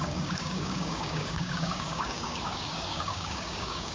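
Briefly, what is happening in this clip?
Shallow stream trickling and babbling over stones, a steady fine splashing hiss, with a couple of small sharp clicks.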